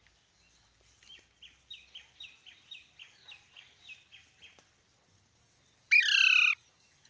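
Alexandrine parakeet giving one loud, harsh screech of about half a second, near the end. Before it comes a run of about a dozen soft, short chirps, about four a second.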